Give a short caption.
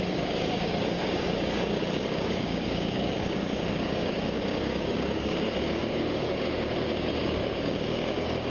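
Rental go-kart engine running loud and steady at racing speed, heard up close from on board the kart.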